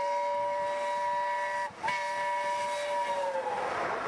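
Steam whistle of A1 Pacific locomotive 60163 Tornado passing at speed: two long blasts sounding a chord of several notes, with a brief break about two seconds in. The chord drops in pitch near the end as the engine goes by, and the rush of the train rises.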